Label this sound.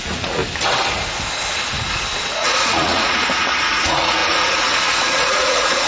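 steam locomotive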